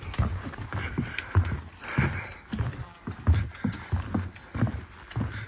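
Footsteps on a wooden boardwalk: a steady walking rhythm of hollow knocks on the planks, about two a second.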